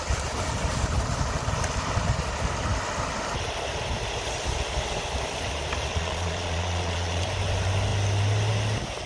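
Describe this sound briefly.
Shallow river running over stones, a steady rushing hiss.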